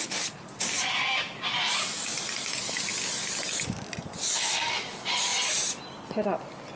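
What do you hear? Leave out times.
Aerosol can of silver colour hairspray hissing as it is sprayed onto hair: several short bursts.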